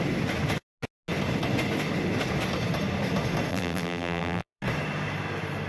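Passenger train running past close by, a steady rumble and rattle of wheels on rail, broken by two brief gaps of silence about a second in and near the end.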